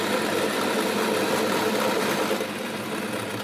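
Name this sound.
lathe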